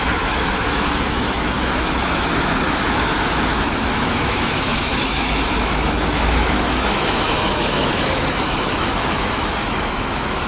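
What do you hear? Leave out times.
Busy road traffic, with double-decker buses and cars passing and their engines and tyres running steadily.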